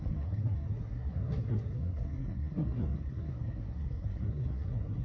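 Tram running along the track between stops: a steady low rumble of motors and wheels on rail, with a few short clicks near the middle.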